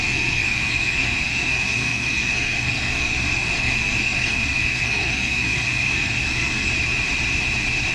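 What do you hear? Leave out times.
Acetylene torch flame burning with a steady, even hiss, with a strong high-pitched edge to it, while it heats a copper water pipe for brazing.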